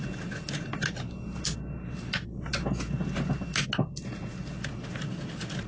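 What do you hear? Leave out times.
Scattered light clicks and taps of a screwdriver turning out a battery terminal screw and of the small metal lugs and screw being handled.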